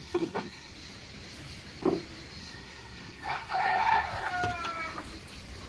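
A rooster crowing once, a drawn-out call of nearly two seconds, a little over three seconds in. It comes after a few short snaps and knocks in the first two seconds.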